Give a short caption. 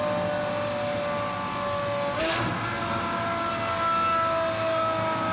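Ferrari F12's naturally aspirated F140 V12 running a full-throttle dyno pull from first gear.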